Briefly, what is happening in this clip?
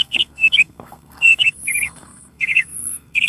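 Newborn nestling birds cheeping in rapid runs of short, high chirps, begging with their mouths open.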